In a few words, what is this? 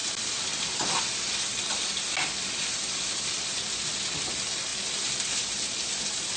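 frying pan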